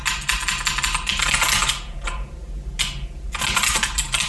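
Rapid typing on a computer keyboard: quick runs of keystrokes with a brief pause around the middle.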